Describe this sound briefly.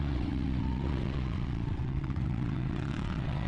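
CFMOTO CFORCE ATV engines running at low speed, a steady low rumble.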